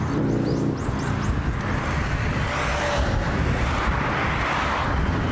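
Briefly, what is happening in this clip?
Road traffic passing close by.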